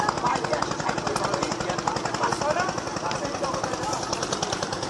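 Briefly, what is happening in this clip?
A small boat's engine running at a steady speed with a rapid, even chugging.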